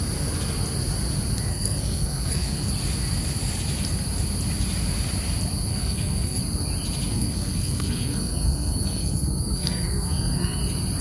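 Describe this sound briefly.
A steady, high-pitched insect chorus trilling without a break, over a low, steady rumble.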